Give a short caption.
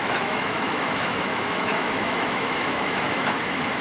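Steady rushing of gas flames at a döner grill, with scattered small crackles and pops of hot fat.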